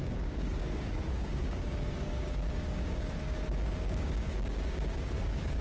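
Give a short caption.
BMW E46 M3's S54 inline-six running at track speed, heard from inside the cabin over a heavy, continuous low road rumble. A faint engine tone holds steady and sinks slowly in pitch.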